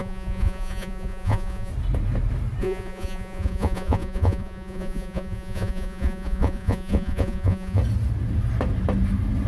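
Cleaver chopping on a cutting board, sharp knocks coming in runs of about three a second, over a steady low rumble of road traffic.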